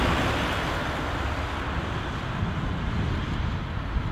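A car driving on a road: steady engine and tyre noise with a low rumble.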